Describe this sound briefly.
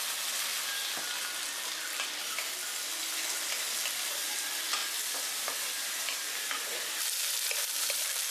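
Chopped tomato and fried onion sizzling in hot mustard oil in a kadai, stirred with a wooden spatula that clicks and scrapes against the pan now and then.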